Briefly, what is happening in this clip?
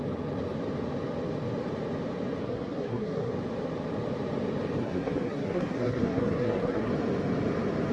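A programmed pipe-profiling machine's cutting torch cutting circular holes in a steel pipe: a steady rushing hiss over machine hum.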